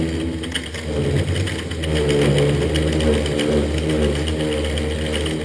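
Titan TM25V milling machine's 1000 W spindle motor running under load as a 13 mm high-speed steel drill bit cuts through steel on hand quill feed, with coolant and smoke. A steady low hum with a wavering cutting whine, easing about a second in and building again around two seconds.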